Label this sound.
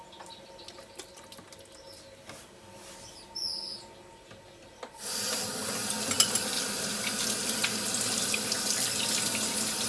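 water tap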